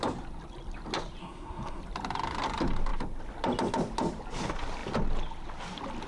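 Knocks and clunks inside a small jon boat as it coasts onto a sandbar, over a steady rush of wind on the microphone.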